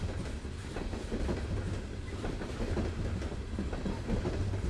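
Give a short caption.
Coal hopper cars of a freight train rolling past close by: a steady heavy rumble with wheels clacking continuously over the rails.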